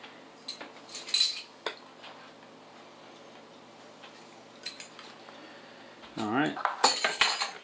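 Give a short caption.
Metal measuring spoons clinking and scraping while granulated garlic is spooned into a plastic container, with scattered light clicks and knocks of spice jars and lids set down on a wooden counter.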